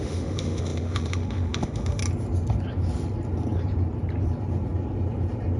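Domestic cat crunching dry kibble from a ceramic bowl: a run of small sharp crunches, mostly in the first half, over a steady low hum.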